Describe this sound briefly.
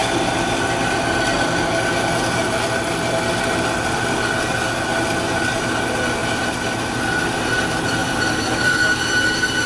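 1997 Marvel MV460 APC tilt-frame vertical band saw cutting through rectangular steel tubing at an angle.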